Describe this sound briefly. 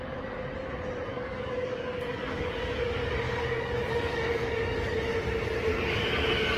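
Busan Metro Line 3 train with Hyundai Rotem IGBT-VVVF traction inverters pulling into the station and braking: the inverter whine falls steadily in pitch as the train slows, over the rumble of wheels on the track, growing louder as it comes alongside.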